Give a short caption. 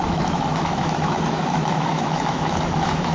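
Street traffic with a pickup truck's engine running as it drives past, mixed with the clip-clop of horses' hooves on the road.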